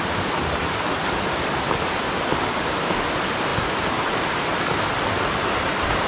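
Mountain stream rushing over rocks: a steady, even rush of flowing water, with a few faint clicks.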